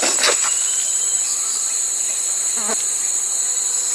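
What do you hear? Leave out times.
A steady high-pitched insect chorus, like crickets trilling, runs throughout.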